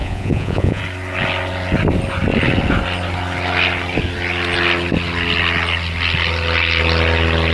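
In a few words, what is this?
engine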